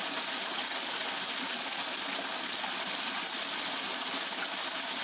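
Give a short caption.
Small waterfall pouring in thin streams off a rock overhang and splashing onto a shallow pool and wet ground below: a steady, even hiss of falling water.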